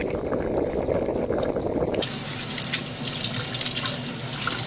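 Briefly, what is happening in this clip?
Water boiling in a saucepan on a gas stove, a dense low bubbling.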